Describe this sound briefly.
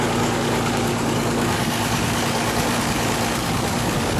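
1946 Oliver 70 Row Crop tractor's six-cylinder engine idling steadily.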